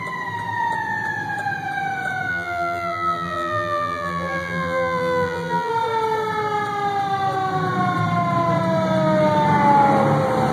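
Fire engine siren on one long wail, falling slowly and steadily in pitch for about ten seconds. It grows louder as the truck comes close, and the truck's engine rumble swells as it passes near the end. Heard from inside a car.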